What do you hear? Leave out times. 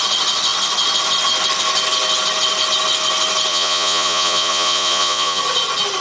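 Motor-driven chain-and-sprocket drivetrain of a homemade space-elevator wheelchair prototype, running.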